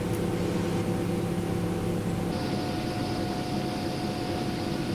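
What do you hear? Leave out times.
Steady jet airliner cabin noise during the climb after take-off: engine hum with several constant tones over the rush of air, as heard inside the cabin.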